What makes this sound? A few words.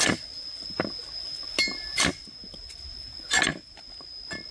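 tapping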